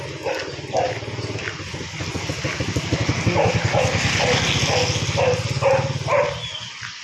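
A small motor scooter's engine approaches and passes close by, getting louder to a peak about three and a half to five and a half seconds in and then fading. A dog barks repeatedly over it.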